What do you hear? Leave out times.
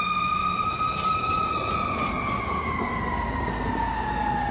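Fire truck sirens and truck noise. First a loud broad rumble of the truck.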